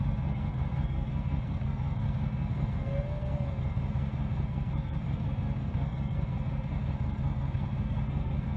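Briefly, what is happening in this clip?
Motorcycle engine idling steadily with an even low hum, heard close up from under the bike's tail.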